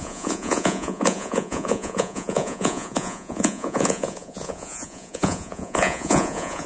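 Hands handling and opening a corrugated cardboard shipping box: a run of irregular taps, scrapes and crackles. A voice sounds briefly near the end.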